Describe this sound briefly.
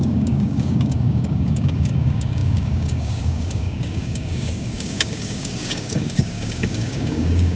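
A car's engine and road noise heard from inside the cabin while driving.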